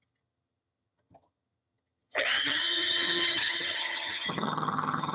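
Cordless drill driving a TAPCON masonry screw into a concrete block, starting about two seconds in. It runs as a steady whine for about two seconds, then turns to a lower, fast rattle for the last second as the screw goes home, and stops suddenly.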